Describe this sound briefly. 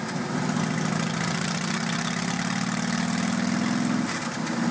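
Harley-Davidson Rocker C's Twin Cam 96B V-twin, fitted with an aftermarket air intake and curved chrome exhaust, running under load on a chassis dynamometer. It revs up and drops back several times.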